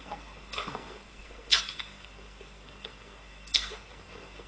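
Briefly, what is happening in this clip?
Wet mouth sounds of someone eating soft, bony fish in soup: chewing, sucking and lip-smacking. These come as irregular short clicks and smacks, some much sharper than the rest.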